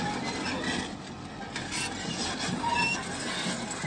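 John Deere 120C hydraulic excavator running and turning on its steel tracks, with the track links clanking and clinking over the diesel engine. It dips a little quieter about a second in.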